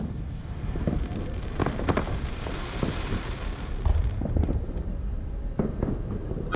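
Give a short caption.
Aerial fireworks shells bursting over a steady low rumble.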